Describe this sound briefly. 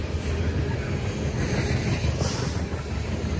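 Loaded covered hopper cars of a freight train rolling past close by, steel wheels rumbling and clacking steadily over the rails.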